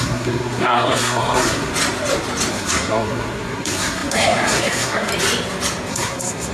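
Kitchen scissors snipping butcher's string off a roast beef loin: a series of short, sharp snips, with the aluminium foil under the meat crinkling.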